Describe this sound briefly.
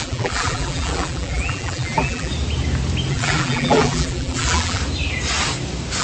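Outdoor ambience with a steady low rumble and birds chirping now and then, broken by a few knocks and clatters as a small perforated metal fire can is handled.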